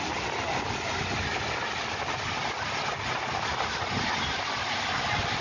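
Steady rushing and splashing of a large multi-jet fountain, with a low, uneven rumble beneath.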